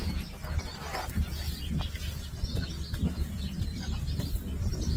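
Outdoor ambience: scattered bird chirps over a low, uneven rumble, with no clear cattle calls.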